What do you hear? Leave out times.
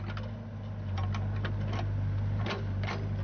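Excavator engine running steadily under load, with irregular knocks and clatter throughout.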